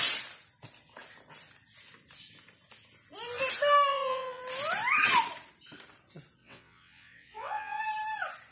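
Gift wrapping paper being ripped off a large cardboard box, in short tearing bursts near the start and again around three to five seconds in. Between them come two high, drawn-out vocal cries, one gliding up and down, the other held steady near the end.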